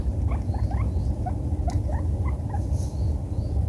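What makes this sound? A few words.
bird pecking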